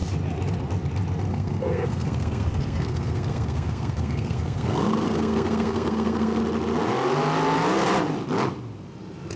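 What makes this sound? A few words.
race car engine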